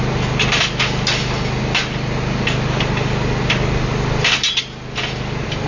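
Workshop sounds from TIG welding a steel bicycle frame: a steady electrical hum with scattered light metallic clicks and taps. The hum cuts out for about half a second a little after four seconds in, around a small cluster of clicks.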